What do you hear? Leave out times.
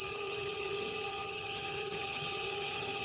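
CNC router spindle turning a 3 mm carbide end mill at 12,000 RPM, milling half-inch polycarbonate: a steady high-pitched whine over a lower steady hum.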